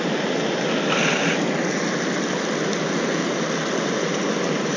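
Steady rushing of water pouring over a small dam spillway into the pool below.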